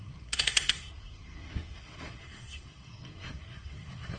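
Ratchet of a click-type torque wrench clicking in a quick run about half a second in, as the wrench is swung back on an oil drain bolt, then a few faint ticks.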